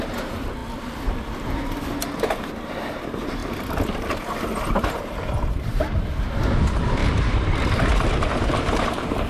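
Mountain bike descending a dirt singletrack: tyres rolling over dirt and rock, with wind rumbling on the camera microphone and scattered clicks and rattles from the bike. The wind rumble grows heavier about halfway through as speed picks up.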